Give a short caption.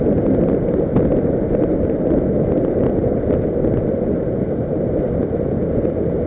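Steady wind rumble buffeting the microphone of a small motorcycle on the move, mixed with the bike's engine and road noise.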